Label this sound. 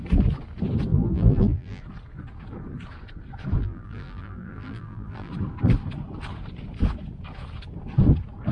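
footsteps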